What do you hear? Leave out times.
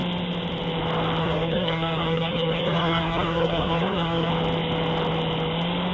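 Bixler RC plane's electric motor and pusher propeller heard from the onboard camera: a loud, steady buzzing drone over a rush of wind noise. The pitch steps up and down several times as the throttle changes.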